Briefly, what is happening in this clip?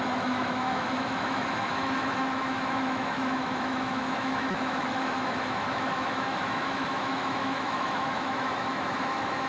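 Forage harvester chopping maize and blowing the silage through its spout into a trailer, with the tractor running alongside. It makes a steady machinery drone with a constant whine.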